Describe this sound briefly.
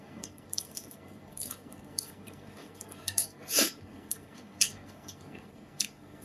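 Eating sounds: a metal spoon clinking now and then against a ceramic soup bowl, among many small clicks of chewing.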